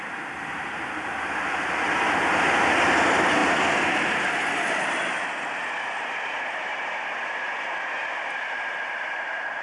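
British Rail diesel locomotive passing at speed at the head of a passenger train: its engine and wheel noise build up, are loudest about two and a half seconds in as it goes by, and then give way to a steady rush of coach wheels on the rails.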